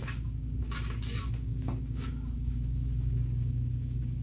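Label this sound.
sponge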